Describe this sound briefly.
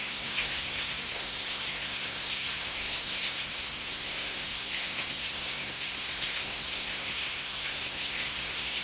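Heavy rain falling steadily: an even hiss of countless drops.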